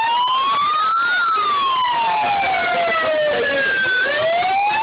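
Police sirens wailing, with more than one sounding at once. Each tone climbs and falls slowly, one rising for about a second and a half and then falling for nearly three seconds before rising again.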